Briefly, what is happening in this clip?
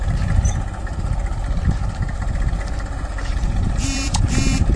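Massey Ferguson 1035 tractor's three-cylinder diesel engine running steadily under load as it pulls a tine cultivator through a maize field.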